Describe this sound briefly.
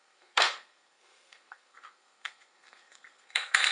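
Sharp clicks and clinks of small objects being handled on a wooden table: metal scissors set down, and a clear plastic disc fitted into a cut-down aluminium Coke can.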